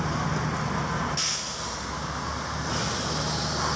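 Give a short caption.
Heavy road traffic: diesel trucks, including a tractor unit, passing close by with their engines running steadily.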